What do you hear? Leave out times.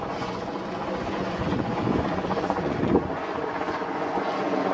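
Westland Wessex helicopter flying past close by: steady rotor beat and engine drone, swelling and fading as it turns.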